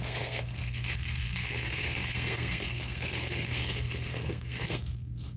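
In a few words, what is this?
paper wrapping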